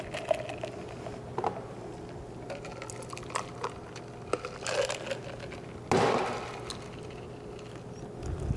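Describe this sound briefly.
Clinks and knocks of a metal cocktail shaker and glassware while a shaken cocktail is opened and poured into two glasses.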